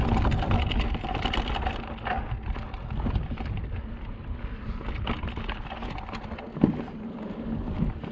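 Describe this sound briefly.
Mountain bike being ridden over a rough dirt trail: wind buffeting the microphone and a steady rumble from the tyres, with scattered rattles and knocks from the bike.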